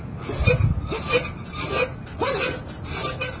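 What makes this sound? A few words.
springpole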